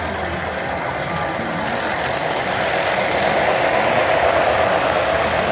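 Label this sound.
model train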